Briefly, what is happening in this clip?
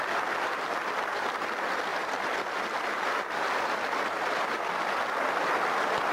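Large audience applauding, a standing ovation.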